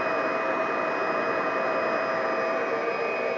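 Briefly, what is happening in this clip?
Kirby vacuum cleaner in blow mode, pushing air through its hose into a paper vacuum bag.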